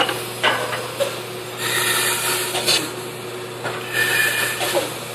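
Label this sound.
band saw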